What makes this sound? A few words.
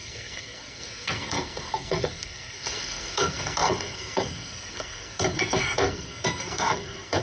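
stirring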